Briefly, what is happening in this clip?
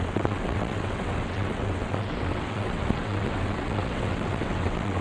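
Steady hiss with scattered faint crackles and a low mains hum: the surface noise of an old film soundtrack.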